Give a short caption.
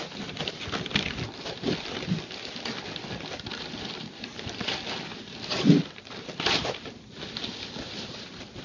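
Newspaper and packing paper rustling and crinkling as a tree is dug out of a shipping box by hand.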